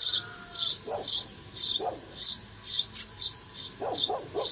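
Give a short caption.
Sparrow calls played from a bird-lure speaker.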